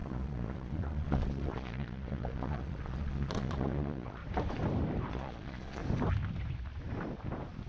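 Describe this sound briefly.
Wind buffeting the microphone of a helmet-mounted GoPro on a downhill mountain-bike ride, a loud steady rumble. Tyres roll over the dirt trail under it.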